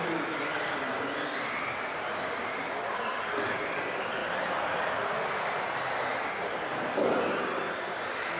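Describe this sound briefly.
Several 1:10 electric RC off-road buggies racing, their motors whining in overlapping rising and falling pitches as they speed up and brake through the corners.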